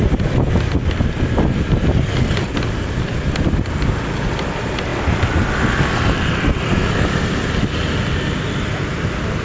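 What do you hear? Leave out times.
Motorcycle ride heard from the rider's own bike: a steady low rumble of engine and wind on the microphone, with other scooters running close by.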